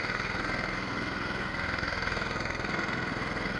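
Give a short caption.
A 212cc single-cylinder four-stroke engine runs steadily, driving a jet-drive pump that pushes a small aluminium boat.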